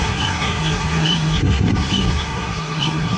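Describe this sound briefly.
International Harvester 1486 tractor's turbocharged six-cylinder diesel running steadily under load while pulling a six-row planter across a field. It is joined by faint, regular high ticks in the first part.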